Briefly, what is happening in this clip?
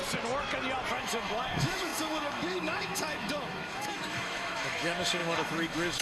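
Basketball game broadcast sound at a low level: a faint commentator's voice over a ball bouncing on the hardwood court, in many short sharp ticks.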